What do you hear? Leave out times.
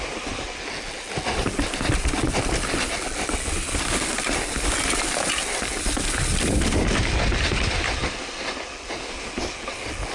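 Mountain bike rolling down a rough trail: tyres crunching over stones and the bike rattling, with wind buffeting the microphone.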